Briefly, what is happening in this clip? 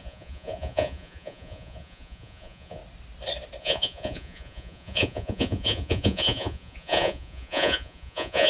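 Door-closer parts being handled: a rusty steel rod and coil spring turned and knocked against the wooden bench, with scattered metal clicks.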